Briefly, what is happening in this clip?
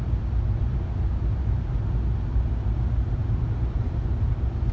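Road and engine noise heard inside a moving car's cabin in freeway traffic: a steady low rumble.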